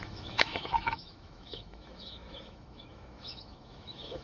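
Small birds chirping at intervals over a low outdoor hum, with a couple of sharp handling clicks and rustles within the first second.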